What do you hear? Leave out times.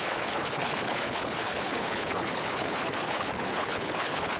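Loud, steady wind rush over the microphone of a moving 1942 Ford GPW jeep, with the jeep's driving noise underneath.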